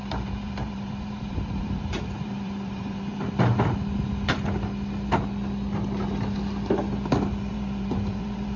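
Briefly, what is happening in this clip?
Rear-loader garbage truck idling steadily with a constant hum. Yard-waste carts are tipped into the hopper.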